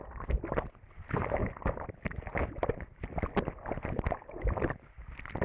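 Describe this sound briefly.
Water churning as heard underwater, muffled and low.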